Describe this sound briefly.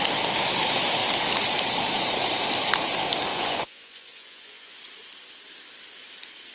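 Storm water boiling up around a manhole cover with a loud, steady rush: the storm sewer is overwhelmed by flash-flood rainfall and is pushing the water back out.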